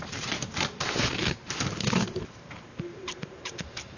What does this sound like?
Scissor Cutting Paper
Scissors cutting paper
cut, cutting, Paper, ripping, scissor, scissors